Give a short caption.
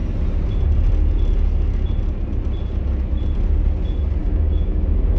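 Volvo B7TL double-deck bus's seven-litre six-cylinder diesel and drivetrain running under way, a steady low rumble heard inside the cabin.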